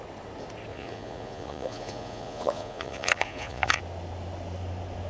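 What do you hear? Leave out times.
Shallow river water running.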